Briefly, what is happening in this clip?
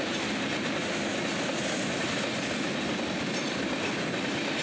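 Covered hopper cars of a freight train rolling past close by: a steady, loud rumble of steel wheels on rail, with repeated clicks as the wheels cross rail joints.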